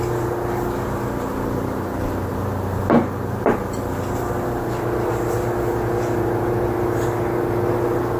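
A steady low mechanical hum, with two sharp knocks about half a second apart some three seconds in.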